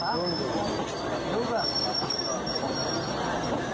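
Blue Indian Railways passenger coaches of a crossing train rolling past close alongside: a steady rolling rumble, with thin high wheel squeals setting in about one and a half seconds in.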